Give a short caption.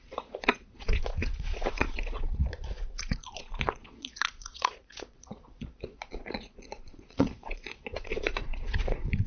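Close-miked eating sounds of a person spooning and chewing ice cream cake: wet mouth smacks, chewing and small sharp clicks. Two spells of low rumble.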